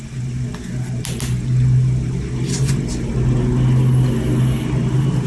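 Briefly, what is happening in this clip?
Keys on a Nokia 800 Tough's rubberised keypad clicking under a thumb, in single presses and quick runs of two or three, over a steady low hum. Later the clicks stop and there is a soft rustle of the phone being handled and turned over.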